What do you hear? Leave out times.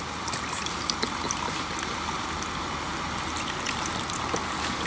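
Water pouring in a steady stream from a plastic bottle into a plastic cup, with faint scattered ticks over it.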